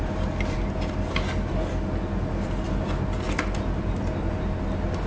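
A few faint clicks and taps of a Linksys E900 router's plastic casing being handled as its top cover is fitted back onto the base, over a steady low hum.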